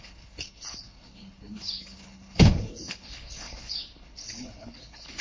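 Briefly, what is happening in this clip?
Small birds chirping.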